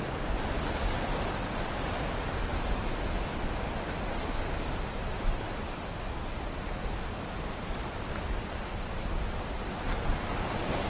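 Steady sea and wind noise: waves washing, with wind buffeting the microphone.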